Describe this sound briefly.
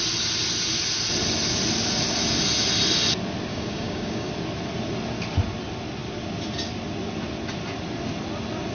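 Compressed air hissing hard and steadily.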